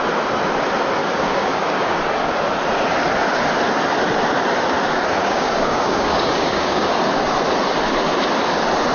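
River water rushing steadily, an even unbroken hiss.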